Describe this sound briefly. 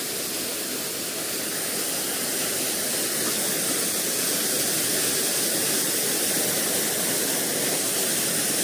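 Water pouring over a river spillway dam: a steady, unbroken rush of falling water.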